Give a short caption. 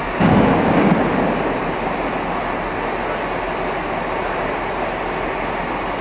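Steady distant rumble of an approaching diesel-hauled test train, powered from the rear by a Class 37 locomotive's English Electric V12 diesel engine.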